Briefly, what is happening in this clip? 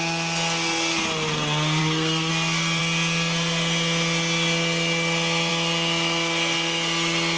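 Yamaha RX 100's 98 cc air-cooled two-stroke single-cylinder engine running and being revved.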